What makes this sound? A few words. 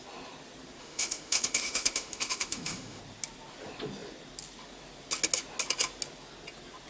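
plastic tray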